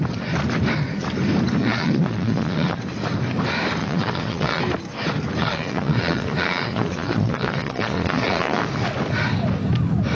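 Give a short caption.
Rough camcorder audio taken on the run over cracking ground during an earthquake: dense jostling, footfall and low rumbling noise full of sharp jolts.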